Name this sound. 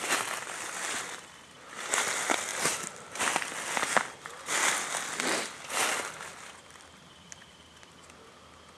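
footsteps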